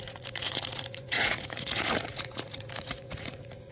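Foil wrapper of a Topps Chrome baseball card pack crinkling and tearing as the pack is ripped open and the cards pulled out. The crackle is irregular and loudest in the middle.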